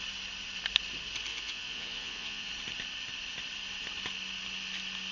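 Steady hiss with a low hum under it: room tone and recording noise. A sharp click just over half a second in is the loudest sound, and a few fainter ticks follow.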